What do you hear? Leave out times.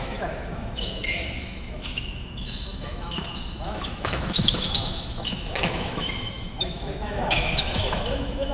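Badminton doubles rally in a large hall: sharp cracks of rackets striking the shuttlecock at irregular intervals, with footsteps and shoe squeaks on the wooden court floor, all echoing in the hall.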